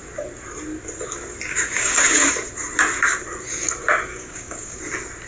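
Rustling and clattering of a takeout food container being handled. A burst of rustling comes about two seconds in, followed by several sharp clicks and knocks.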